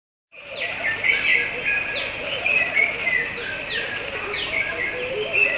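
Morning chorus of several birds, cutting in suddenly after about half a second of silence: many short, high, falling notes repeated over and over, above lower looping phrases repeated at a steady pace.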